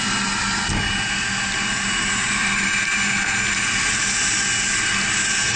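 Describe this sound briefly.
Xiaomi Mijia 1C robot vacuum running: a steady whir of its suction fan and brushes as it moves.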